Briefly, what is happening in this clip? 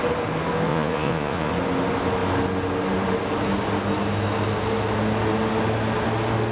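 An electric locomotive and its passenger coaches rolling past at low speed, with a steady loud rumble of wheels on rail.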